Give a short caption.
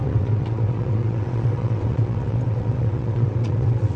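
Engine and road noise heard from inside a moving vehicle's cab at freeway speed: a steady low drone with a faint steady hum above it.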